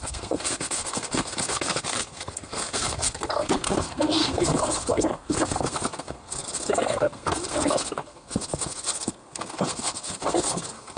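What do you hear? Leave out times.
Paint being applied by hand to a corrugated steel shipping-container wall: a run of irregular scratchy strokes broken by small sharp knocks.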